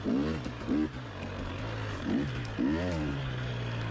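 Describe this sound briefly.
KTM 300 XC-W two-stroke single-cylinder dirt bike engine under way, its revs rising and falling several times with blips of throttle between stretches of steadier, lower running.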